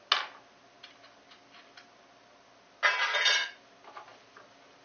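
Small metal bolts being handled in a clear plastic bag. There is a sharp click under a second in, a few light ticks, then a half-second crinkle and rattle of the bag about three seconds in, followed by a few more small clicks.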